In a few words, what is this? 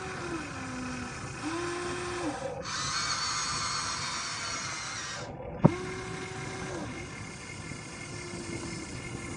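RC excavator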